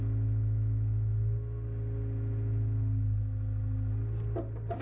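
Takeuchi TB153 mini excavator's diesel engine running steadily under hydraulic load, with a low hum and a steady drone. A few sharp knocks near the end, as the bucket and thumb work a rock in the stone wall.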